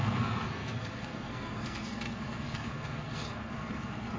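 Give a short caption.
Mercedes-Benz Citaro C2 city bus idling at a standstill with a steady low engine hum.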